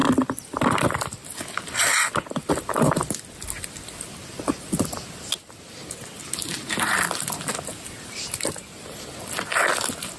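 A utensil scraping and clinking against a metal camp cook pot as food is scooped out into a bowl, in irregular short scrapes and taps with quiet gaps between them.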